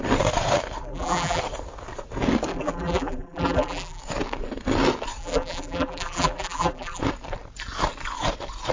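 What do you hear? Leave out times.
Freezer frost being bitten and chewed: a dense, irregular run of crisp crunches and crackles.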